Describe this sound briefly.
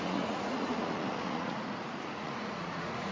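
Road traffic: cars driving one after another over the railway level crossing, their engines and tyres making a steady noise that swells as each passes.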